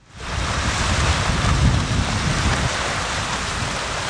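Wind buffeting the microphone in gusts over the steady wash of small surf on a beach, fading in over the first half second.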